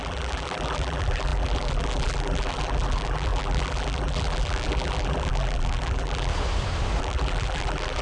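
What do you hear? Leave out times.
Wind rumbling on the microphone over the steady wash of surf.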